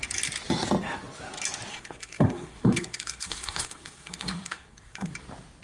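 Handling noise from electrical wires and a dimmer switch being worked by hand: light clicks and scrapes as copper ground wires are bent and twisted, with two louder knocks about halfway through.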